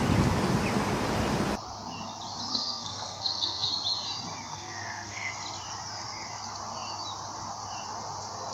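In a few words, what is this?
bird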